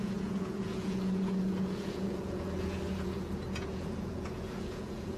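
Paneer frying in a pan, a steady hiss with a steady low hum underneath and a few light clicks of a spoon against the pan.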